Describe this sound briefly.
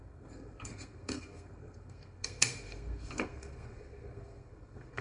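Plastic clicks and knocks from handling the cordless drill's clamshell housing halves as one half is fitted over the open drill and taken off again.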